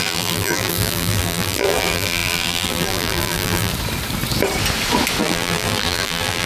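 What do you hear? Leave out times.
A knife slicing through chikuwa fish-cake tubes on a wooden cutting board.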